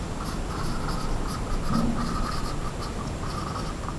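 Dry-erase marker writing on a small whiteboard: a faint run of short scratchy strokes as a word is written out, stopping shortly before the end.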